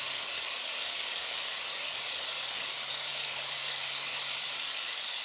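HO scale model passenger train rolling along its track close by: a steady rushing hiss of the cars' metal wheels on the rails, with a low steady hum beneath it.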